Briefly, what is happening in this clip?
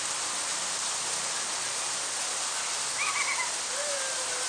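Small artificial waterfall spilling into a pond: a steady hiss of falling water.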